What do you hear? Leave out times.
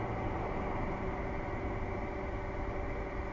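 Steady car engine and road noise: an even, continuous hiss-like noise with a faint constant hum, and no impacts.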